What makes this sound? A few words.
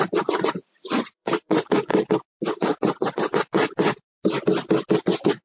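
pencil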